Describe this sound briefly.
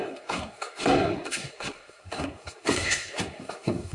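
Hand screwdriver driving a screw into the corner of a metal clean room door frame: irregular clicks and scrapes of the tool on the screw and frame.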